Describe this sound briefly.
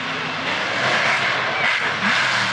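Mega truck's big engine revving hard and backing off again and again as it climbs and drops over dirt mounds on an obstacle course.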